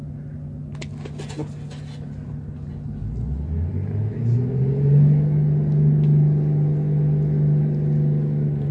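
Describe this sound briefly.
A motor engine running with a steady low hum.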